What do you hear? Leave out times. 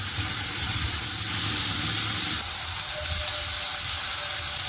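Skewered chicken kebabs sizzling steadily as they fry in oil in a pan.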